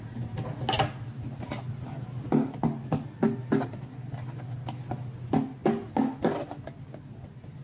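Hard plastic toy handbag being handled: about ten sharp plastic clicks and taps, most in two quick runs in the middle, over a steady low hum.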